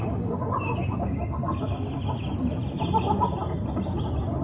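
Chickens clucking, with a steady high-pitched chirring behind.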